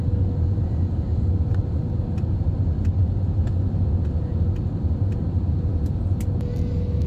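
Steady low rumble of a jet airliner's cabin on the approach to landing, engine and airflow noise heard from a window seat, with a thin steady hum above it. A few faint ticks come near the end.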